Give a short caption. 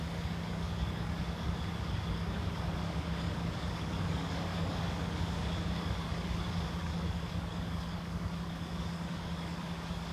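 Heavy truck diesel engine idling.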